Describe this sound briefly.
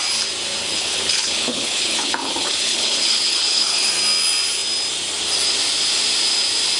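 Table saw running and ripping a thin 9 mm board, a continuous steady cutting noise.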